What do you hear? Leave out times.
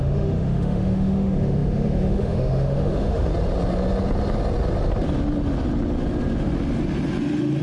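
Mercedes-Benz G350d diesel accelerating through its aftermarket valvetronic catback exhaust.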